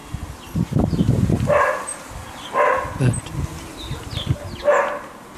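Outdoor ambience with small birds chirping, a low rumble about half a second in, and three short, loud animal calls, the last coming about two seconds after the second.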